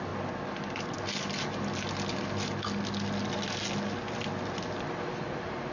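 Soft squishing and crackling food sounds, with short crisp noises every half second to a second over a faint steady hum.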